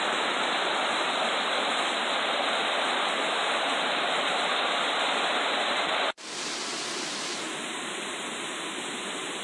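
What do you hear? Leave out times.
Steady rushing of a shallow, rocky forest stream, with two abrupt breaks where the recording cuts from one clip to the next.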